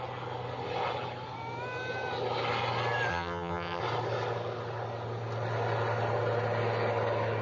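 A steady low hum, like a motor running in the background, with a few brief faint rising high calls about two and three seconds in.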